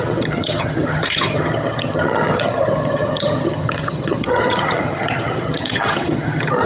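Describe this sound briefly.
Close-miked chewing of a thick, dry white food.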